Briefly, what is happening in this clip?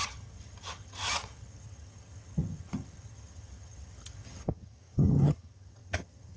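Tool-handling noises at a metal tool chest while a cordless drill is picked up.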